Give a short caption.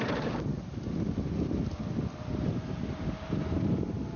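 Heavy six-wheeled truck's engine running as it drives along the road, with wind buffeting the microphone.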